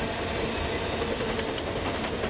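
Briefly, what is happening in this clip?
Coal hopper cars of a freight train rolling past at speed: a steady rumble and clatter of steel wheels over the rails, with a few brief, faint high wheel squeals.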